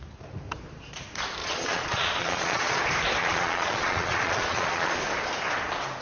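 Congregation applauding. The clapping starts about a second in, holds steady, and fades out near the end.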